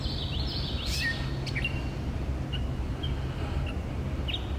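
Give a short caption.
Gray catbird singing.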